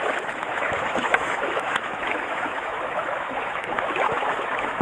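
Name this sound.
stream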